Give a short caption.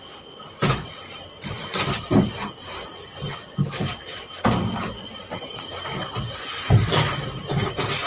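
A large cardboard shipping box being lifted, turned and shifted by hand: irregular bumps, knocks and scrapes of cardboard against the floor and walls.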